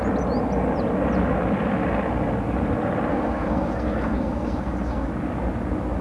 Soundscapes > Urban
Splott - Helicopter Flyby Birds Rumbles - Splott Beach
wales, splott, fieldrecording